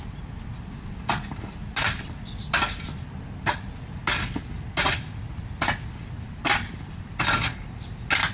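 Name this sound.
hoe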